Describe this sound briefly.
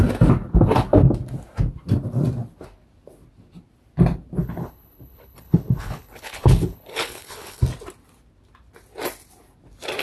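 Shrink-wrapped wooden model ship kit being handled.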